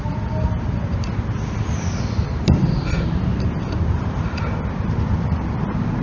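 Chip-carving cuts with a thin craft-knife blade in a small wooden block: quiet scraping of the blade through the wood, with a few light ticks, a sharp click about two and a half seconds in, and another click near the end.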